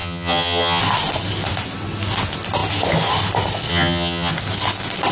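Wooden spatula stirring egg-coated puffed rice in a frying pan over low heat: a dry rustling scrape of the grains with many short clicks of the spatula on the pan, over a light frying sizzle. The rice is being toasted until crisp.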